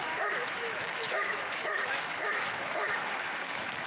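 A German shepherd dog barking steadily at a helper in a bite suit, about two barks a second, in an even rhythm. This is the hold-and-bark of IGP protection work: the dog guards the helper with constant barking instead of biting.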